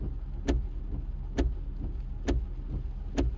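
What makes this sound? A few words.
windshield wipers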